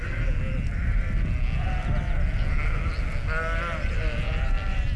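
Sheep bleating in a grazing flock: several overlapping calls, the clearest about three and a half seconds in, over a steady low rumble.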